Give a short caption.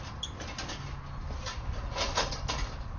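Clicking and rattling of hard objects being handled, in two clusters.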